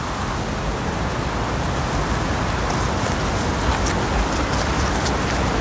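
Steady rushing hiss of outdoor ambience, like wind or road noise, holding an even level throughout.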